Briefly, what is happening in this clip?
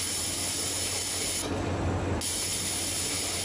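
Automatic fiber laser welding of a stainless-steel pillow plate.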